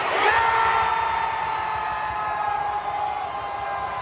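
Soccer stadium crowd breaking into cheers for a goal, swelling about half a second in, with nearby fans holding long shouts over the crowd noise.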